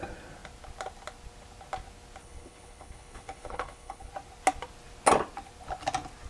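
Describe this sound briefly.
Scattered small clicks and taps of a circuit board and hand tools being handled in a bench board holder, over a faint steady hum.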